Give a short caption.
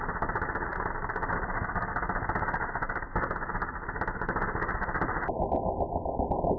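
Electric arc welding on a mower driveshaft, its crackle played back slowed down so that it sounds low and dull.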